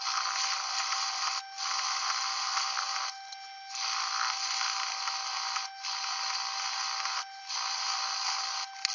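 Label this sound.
sandpaper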